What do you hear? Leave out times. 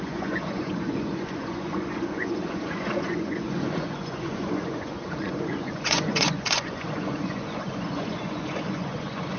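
European bee-eaters calling.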